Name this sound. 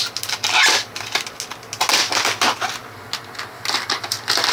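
plastic film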